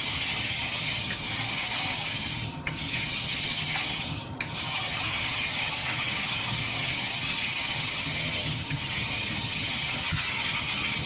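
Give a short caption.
The tiny electric motor and plastic gearing of a 1:64-scale Nano Racer RC car running as it drives on a laminate floor.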